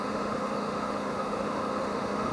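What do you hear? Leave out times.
Adventure motorcycle engine running while riding along a gravel track.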